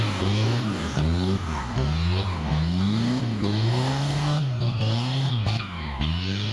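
An off-road 4x4's engine revved hard in repeated pulses as it claws up a muddy rut, the pitch rising and falling about once a second; near the end it climbs and holds a steadier, higher note.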